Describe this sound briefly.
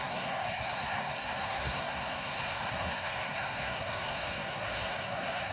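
Large radio-controlled scale BK 117 helicopter running on the ground with its main rotor turning: a steady whine over a rushing noise.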